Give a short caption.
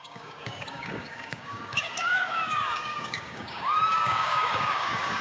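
Netball match sound from an indoor court: shoes squeaking on the court and the ball bouncing, with shouts.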